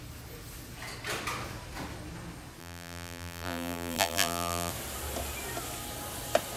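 A metal spatula scrapes seasoned pork tripe off a bowl onto a flat steel griddle, with a few sharp metal clinks in the second half. The tripe sizzles on the hot plate.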